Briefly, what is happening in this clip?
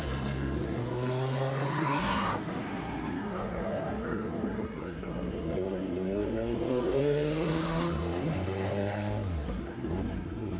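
A pack of sport motorcycles accelerating hard past, one after another. Their engines rev up in rising sweeps that drop back at each upshift, several bikes overlapping.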